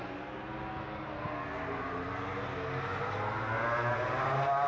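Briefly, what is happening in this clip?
Racing motorcycle engines at high revs passing on a race circuit.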